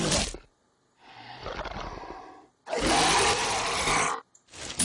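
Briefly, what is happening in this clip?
Horror-film monster roaring.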